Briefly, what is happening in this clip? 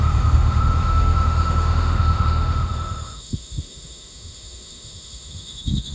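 Night insects chirping in an even rhythm over a low rumble and a faint steady whistle.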